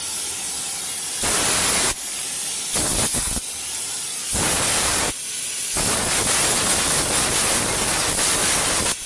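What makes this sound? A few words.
gas torch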